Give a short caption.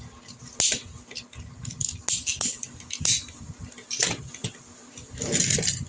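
Hard plastic Tobot transforming robot toys and toy cars being handled: irregular clicks, knocks and clattering of plastic parts, busier in a few stretches.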